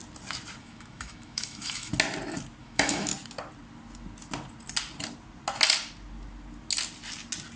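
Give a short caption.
Irregular clicks, clinks and knocks of small metal and plastic parts as a laser printer's fuser unit is taken apart by hand: needle-nose pliers working its springs and the fuser assembly being turned over and set down on the table.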